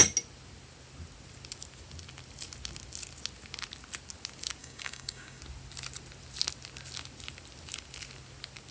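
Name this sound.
piping bag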